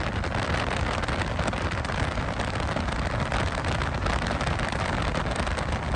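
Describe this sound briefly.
BNSF freight locomotives' diesel engines running at track speed, heard from a car pacing alongside the train. Mixed in are steady wind rush and road noise.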